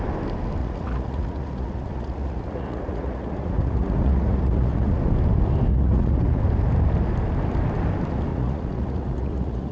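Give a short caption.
Wind buffeting the microphone of a camera hanging beneath a high-altitude balloon in flight: a low, noisy rush that swells and eases several times.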